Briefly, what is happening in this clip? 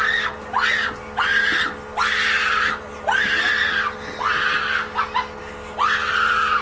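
A person screaming over and over in fright at a prank.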